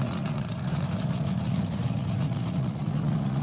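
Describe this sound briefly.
Pickup truck's engine working hard while pulling a weight sled.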